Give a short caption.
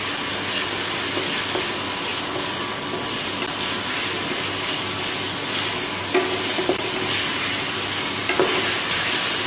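Chopped onions and bell peppers sizzling in oil in a pan as they are stirred and sautéed, with a few sharp knocks of the stirring utensil against the pan.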